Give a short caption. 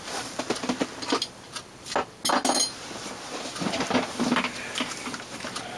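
Hand tools and gear being set down on a cluttered workbench: scattered light clinks and knocks.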